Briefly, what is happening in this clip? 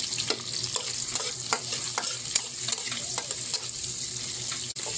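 Mole crickets frying in hot oil in a metal wok: a steady sizzle with many small pops and the clicks and scrapes of a spoon stirring them against the pan.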